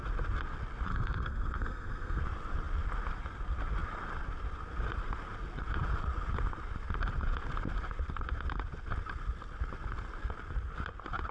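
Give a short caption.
Wind buffeting the microphone mixed with the rumble and rattle of a Salsa Bucksaw fatbike riding fast down a rocky dirt singletrack, with many sharp knocks as the bike hits rocks and bumps.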